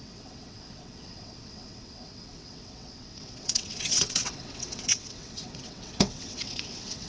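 Light clicks and crackles from a small metal hand tool being handled over a painting table, starting a little before halfway, then one sharp knock about three-quarters through as it is set down. A faint steady high-pitched whine runs underneath.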